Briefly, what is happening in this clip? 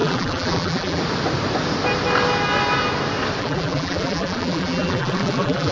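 Steady traffic noise on a flooded city road: vehicle engines running and a constant wash of tyres moving through floodwater.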